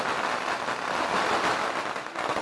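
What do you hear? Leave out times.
Strings of firecrackers going off in a loud, rapid, continuous crackle.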